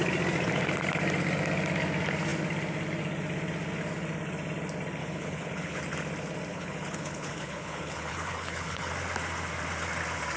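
Engine of a log-laden Toyota Land Cruiser FJ40 running steadily under load at low speed in mud. The hum fades a little, then grows louder from about two-thirds of the way in as the vehicle comes closer. There are a few short sharp clicks, one early and two near the end.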